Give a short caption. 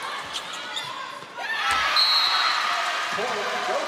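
Volleyball rally in an arena: the ball is struck several times and shoes squeak on the court while crowd noise builds.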